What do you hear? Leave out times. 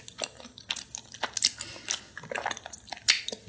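Close-miked eating sounds: chewing and squishing a cider-flavoured honey jelly from a squeeze bottle, a dense run of small wet clicks and crackles.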